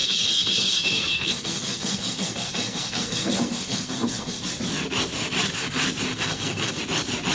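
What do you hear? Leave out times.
A stiff brush scrubbed rapidly back and forth over the rusty bottom of a cast iron pot, scouring off caked-on crud. There are a few brief pauses in the scrubbing.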